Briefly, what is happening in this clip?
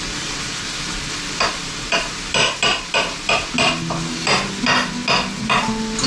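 Chef's knife chopping garlic on a cutting board.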